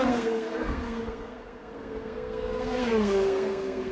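IndyCar 2.2-litre twin-turbo V6 engines passing a trackside microphone at speed, a high-pitched whine that drops in pitch as a car goes by at the start and drops again about three seconds in as another passes.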